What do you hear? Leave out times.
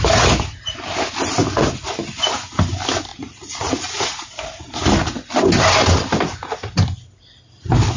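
A vehicle engine running.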